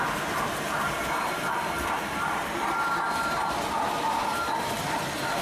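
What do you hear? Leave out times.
Electric O-gauge model train running on three-rail track.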